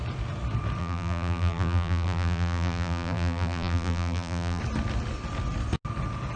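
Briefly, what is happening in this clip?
LEGO Powered Up green cargo train running on plastic track.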